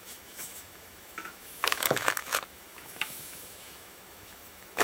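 Clear plastic bags crinkling as machined aluminium parts are handled, in two short bursts of crackling, about two seconds in and again near the end.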